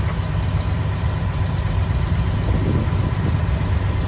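Shrimp boat's Caterpillar diesel engine running steadily with a deep, even drone and a faint steady whine above it.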